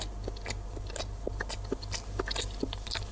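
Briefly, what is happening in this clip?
A person chewing a mouthful of Indonesian beef meatball (bakso) close to the microphone, mouth closed.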